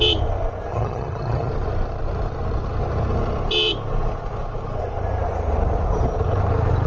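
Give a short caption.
The single-cylinder engine of a TVS Apache 160 motorcycle running, as a steady low rumble.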